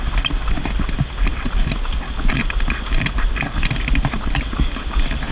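Running footsteps striking a paved path in a steady rhythm, about two footfalls a second, over a steady low rumble.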